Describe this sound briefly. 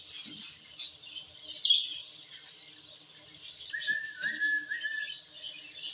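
Budgies chattering and squawking in rapid rasping calls.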